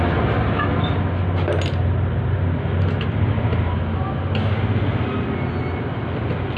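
A steady low hum in the background, with a few light metallic clicks as a screwdriver is handled over a copier's fuser unit.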